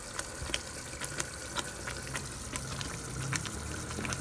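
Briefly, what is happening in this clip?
Thick fruit jam purée simmering in a pan, bubbling with a steady hiss and frequent small pops as it cooks down to jam consistency.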